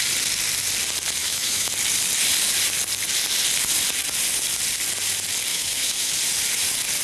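Thin chicken strips and sliced button mushrooms sizzling steadily in a little olive oil in a frying pan over high heat, being stirred with a silicone spatula.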